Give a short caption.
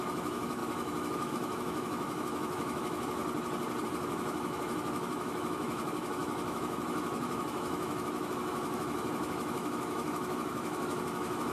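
Engine of an all-terrain vehicle idling steadily, with a constant whine over its running note.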